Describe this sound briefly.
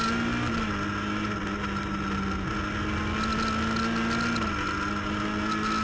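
Rally car engine run hard on a special stage, heard from inside the cabin: its pitch climbs through each gear and drops back at the shifts and lifts.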